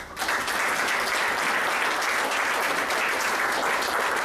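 Audience applauding steadily, building up about half a second in.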